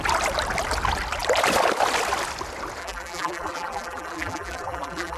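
Water sloshing and splashing around hands holding a rainbow trout in the river, with irregular splashes for the first two and a half seconds, then the steady rush of the flowing river.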